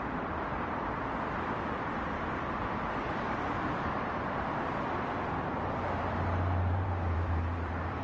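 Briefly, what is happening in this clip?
Steady hiss of road traffic on a busy multi-lane avenue.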